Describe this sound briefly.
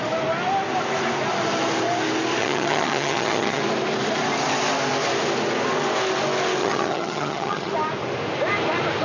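A pack of IMCA Sport Mod dirt-track race cars running laps, their V8 engines at racing speed blending into one loud, steady drone that swells and fades slightly as cars pass.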